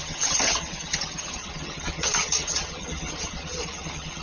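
Short sharp clicks and scratches of a small tool being worked against a cardboard box, in a few quick clusters, over a steady low hum.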